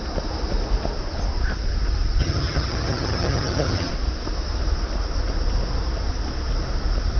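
Insects in the grass keeping up a steady high-pitched trill, over a low, uneven rumble of wind on the microphone.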